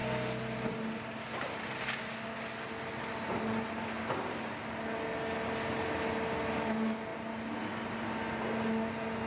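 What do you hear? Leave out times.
Automatic continuous-feed scrap baler running, its hydraulic drive giving a steady hum, while loose metal scrap rattles and clanks into the hopper, with a few sharp metallic knocks along the way.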